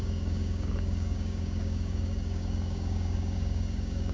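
A steady low engine hum, like a motor idling, unchanged throughout.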